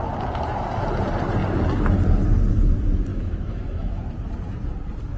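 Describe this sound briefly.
An SUV driving past at low speed.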